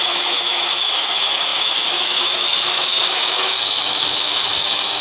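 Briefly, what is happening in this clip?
Electric angle grinder with a sanding disc running steadily with a high whine, grinding the cut edge of a porcelain tile down to a thin 45-degree bevel.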